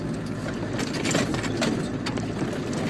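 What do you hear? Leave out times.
Land Rover engine running at low speed, heard from inside the cab, with irregular knocks and rattles as the vehicle jolts over a rough, rutted track.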